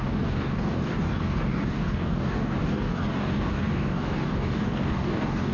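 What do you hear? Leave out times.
Motorcycle engine running at steady cruising speed, with wind rushing over the mount.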